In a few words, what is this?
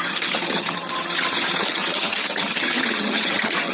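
plastic bag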